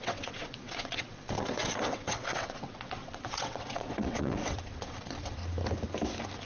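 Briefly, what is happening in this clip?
Handling noise from a Blu-ray case, its cardboard slipcover, art cards and paper booklets being packed back together: irregular rustling with scattered light clicks and taps.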